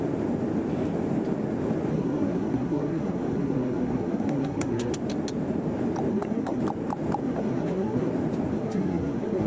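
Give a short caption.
Steady airliner cabin noise, the engines and airflow heard from inside the cabin as a constant rush.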